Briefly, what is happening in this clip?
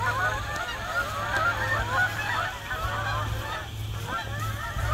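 A flock of geese honking, many short calls overlapping throughout, over a low hum.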